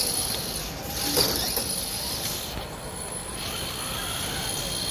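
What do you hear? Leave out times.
Competition robots running on the field: a steady high electric-motor whine with short rising and falling glides, mechanisms clattering, and several sharp knocks.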